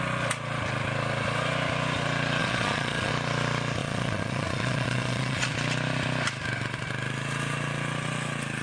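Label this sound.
engine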